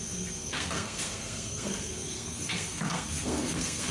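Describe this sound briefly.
Knife sawing through a raw picanha (beef rump cap) on a cutting board, with a few sharp knocks and clicks of the blade and hand against the board.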